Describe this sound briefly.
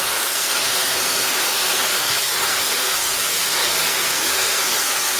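Small domestic plasma cutter with a PT31 torch cutting a straight line through sheet metal.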